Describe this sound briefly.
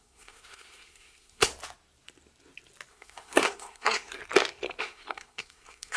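A person biting off and chewing raw aloe vera leaf with its green skin on, many irregular crunches through the whole stretch.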